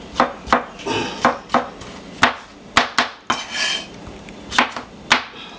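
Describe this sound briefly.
Chef's knife chopping tomatoes on a plastic cutting board.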